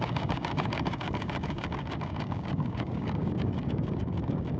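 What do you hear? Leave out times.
Steady rough rushing noise with a fast, dense rattle, picked up by a weather balloon's onboard camera during ascent: airflow over the payload and the box shaking.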